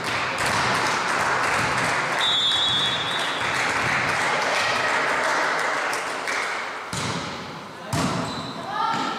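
Players' and spectators' voices shouting and calling, echoing in a sports hall, with a short whistle blast about two and a half seconds in. Near the end, two volleyball strikes come about a second apart, followed by shouts.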